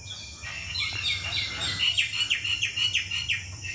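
A bird chirping in a rapid series of short, sloping notes, about five a second, starting about a second in.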